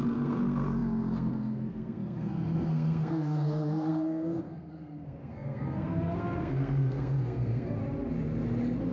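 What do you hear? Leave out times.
Loud GT race car engines as one car after another accelerates past, each engine note climbing in pitch and dropping back at the gear changes.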